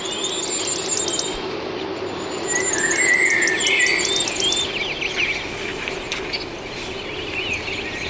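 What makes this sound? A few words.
cow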